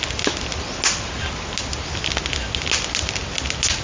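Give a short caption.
Cleaver chopping fish on a wooden chopping block.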